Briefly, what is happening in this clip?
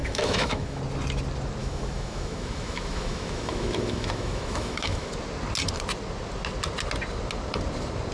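Irregular clicks and light plastic-and-metal clatter from working an old Zinsco circuit breaker out of its panel, with a screwdriver turning the breaker's small terminal screw.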